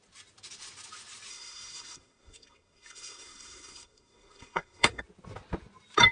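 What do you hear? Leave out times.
An iron pottery-wheel disc being handled and scrubbed in a plastic tub of liquid.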